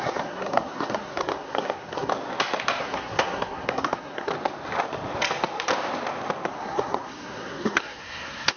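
Skateboard wheels rolling on concrete, broken by many sharp clacks and pops of the board hitting the ground.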